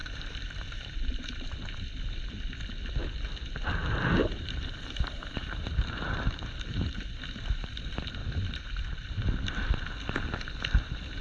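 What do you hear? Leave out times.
Muffled sound of an underwater camera: an uneven low rumble with many small knocks as water moves around it, under a steady high whine of several tones.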